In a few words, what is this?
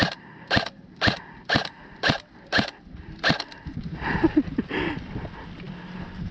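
airsoft gun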